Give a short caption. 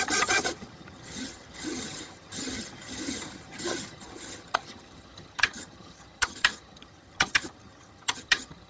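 Two Bluearrow D0474HT-HV servos driving an ornithopter flapping mechanism back and forth, each stroke a short whirring buzz from the servo gears. The flap rate changes as the transmitter settings are moved.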